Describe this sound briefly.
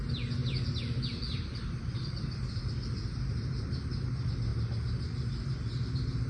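Small birds chirping in short quick bursts over a steady low background hum.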